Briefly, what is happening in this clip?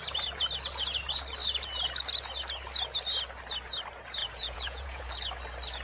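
A group of kecial kuning white-eyes chattering in a dense, continuous stream of rapid "ciak-ciak" chirps, with running water trickling underneath.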